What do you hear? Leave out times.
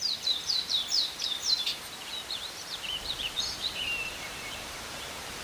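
A songbird singing.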